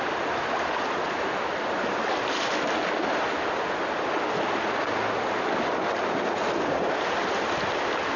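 Steady rush of a shallow river flowing, swelling slightly a little past the middle.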